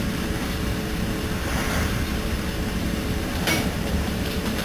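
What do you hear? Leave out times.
Steady rumble and hum of an NJ Transit Multilevel cab car running at speed, heard from inside the car.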